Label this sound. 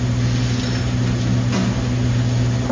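guitar amplifier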